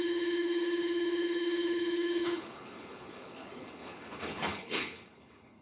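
Paris Metro Line 1 door-closing warning buzzer: a loud, steady single-pitched tone that sounds for about three seconds and cuts off sharply, signalling the doors are about to close before the train departs. About two seconds later come two short rushes of noise.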